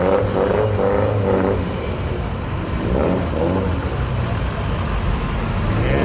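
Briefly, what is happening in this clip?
Car engines revving and pulling away, their pitch rising and falling again and again.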